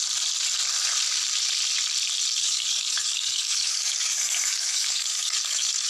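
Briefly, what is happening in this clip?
Stuffed small eggplants sizzling steadily in a little hot oil in a kadhai, shallow-frying.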